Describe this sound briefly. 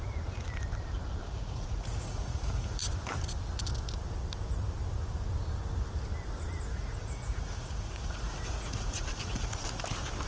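Footsteps of someone walking over grass and a path, heard as scattered soft clicks over a steady low rumble.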